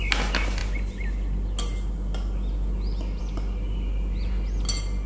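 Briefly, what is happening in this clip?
Glass and metal kitchenware clinking as powdered sugar is tipped from a small glass bowl into a metal mesh sieve over a glass mixing bowl: about four sharp clinks, the first and last ringing briefly. Faint bird chirps repeat in the background over a steady low hum.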